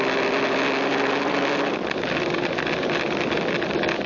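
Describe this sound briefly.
Motorbike engine running at cruising speed with steady wind rush. The engine note climbs slowly several times as it accelerates.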